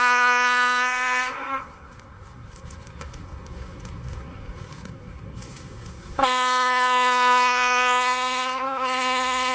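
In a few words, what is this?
diesel locomotive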